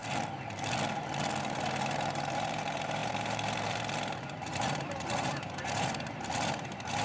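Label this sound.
tractor engine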